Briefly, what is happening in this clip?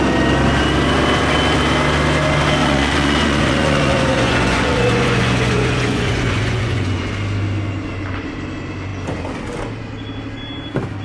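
Garbage truck running, with a whine of many tones slowly falling in pitch as a load of trash is tipped.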